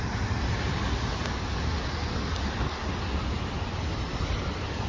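Steady road traffic noise: cars running along a rain-wet road, tyre hiss over low engine rumble.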